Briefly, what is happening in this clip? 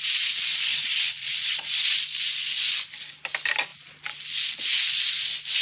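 Paint rollers rolling over a wall in repeated strokes: a steady hiss that swells and dips with each pass.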